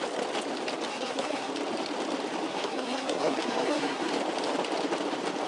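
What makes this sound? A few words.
roller coaster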